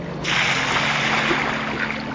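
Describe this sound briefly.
Water trickling in a shallow channel.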